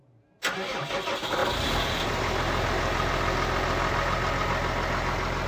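An engine starts abruptly about half a second in and then runs steadily.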